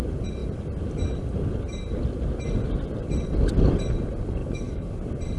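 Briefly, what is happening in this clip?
Approaching double-deck passenger train.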